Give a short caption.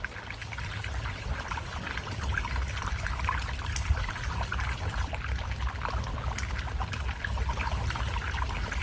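A small stream trickling and running steadily. Low gusts of wind hit the microphone a few times.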